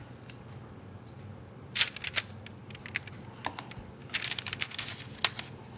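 Metal spoons clicking and scraping against a ceramic mixing bowl while scooping thick cookie dough: scattered sharp clicks from about two seconds in, with a quick run of them a little past halfway.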